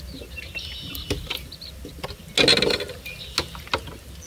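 Light knocks and clicks of a redfish being handled and lifted aboard a small fishing boat, with a louder noisy burst lasting about a third of a second a little past halfway.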